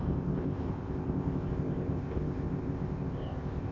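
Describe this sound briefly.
Scottish Aviation Bulldog's four-cylinder Lycoming piston engine running at low power as the light aircraft rolls out along the runway after landing, heard through heavy wind rumble on the microphone.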